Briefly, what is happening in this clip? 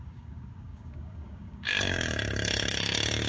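Plastic quart bottle of gear oil glugging as it pours into the rear differential's fill hole, with air gurgling back into the bottle.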